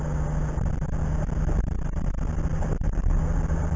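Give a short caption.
Road noise from a car driving on a wet highway in rain: a steady low rumble with tyre hiss and a few faint clicks.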